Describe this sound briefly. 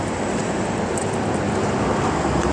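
Straight-piped exhaust of a 2001 Dodge Ram 1500's 3.9-litre V6 running steadily with a low rumble, heard from under the truck.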